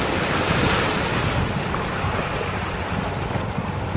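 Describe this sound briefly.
Harbour ambience: wind on the microphone and the wash of water, over a low steady hum of ship engines.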